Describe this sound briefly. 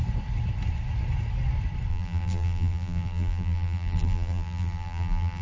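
Steady low rumble of road noise from a moving vehicle, heard inside the cabin.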